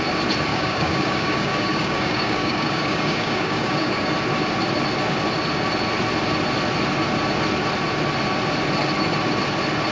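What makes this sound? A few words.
lathe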